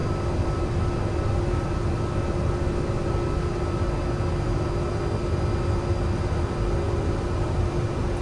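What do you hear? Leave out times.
Airbus A330 flight deck noise in flight: a steady rush of air over a low rumble.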